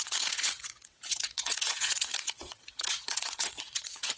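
Silver foil trading-card pack wrapper crinkling and crackling in irregular bursts as it is torn open and the cards are pulled out of it.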